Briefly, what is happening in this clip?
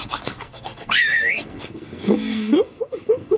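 Baby laughing in quick, panting breaths.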